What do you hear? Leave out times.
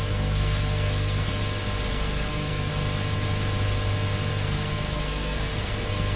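Steady hiss with an electrical hum on a blank stretch of an analog video transfer: no programme sound, only noise.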